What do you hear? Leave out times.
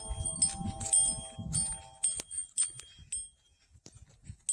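Dull thuds of Gypsy horses' hooves trotting on pasture turf.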